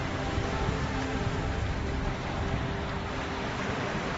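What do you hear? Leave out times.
Surf breaking and washing up on a beach.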